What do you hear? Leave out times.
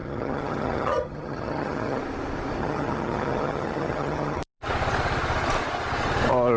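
Sport motorcycle's engine running under way.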